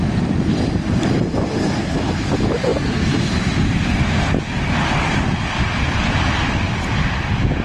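Jet engines of an easyJet Airbus A320-family airliner rolling fast along the runway after touchdown with its spoilers raised: a loud, steady jet rush that swells in the middle, with wind buffeting the microphone.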